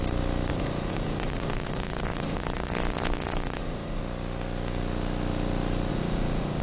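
Steady electrical hum and hiss, with a burst of crackling static from about one and a half to three and a half seconds in.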